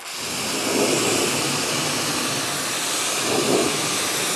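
BigBoi Washr Pro electric pressure washer running and spraying a rinse jet through a 4.5 orifice nozzle, rinsing foam off a car panel. A steady hiss of water spray that builds up over the first second and then holds.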